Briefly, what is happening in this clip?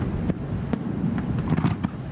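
Fireworks display: aerial shells bursting with repeated bangs over a steady background rush.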